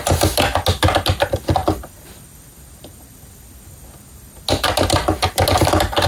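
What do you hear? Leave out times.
Typing on a computer keyboard: rapid key clicks in three spells separated by short pauses.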